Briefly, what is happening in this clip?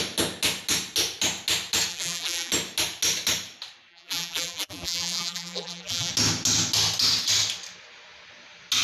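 Angle grinder with a diamond blade cutting a ceramic tile.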